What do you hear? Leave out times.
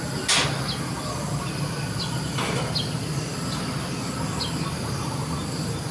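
Outdoor ambience.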